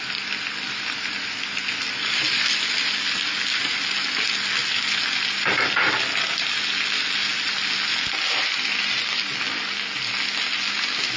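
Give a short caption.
Onions, garlic and boiled thorn-tip shoots sizzling in butter and oil in a nonstick frying pan, stirred with a wooden spoon that scrapes and taps against the pan.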